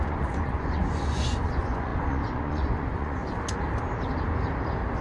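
Steady low outdoor rumble with a few faint, brief high chirps or ticks, one near the middle.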